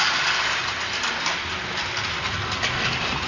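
Battery-powered Thomas & Friends toy train running along plastic track: a steady small-motor whir with light clicking from its wheels and gears.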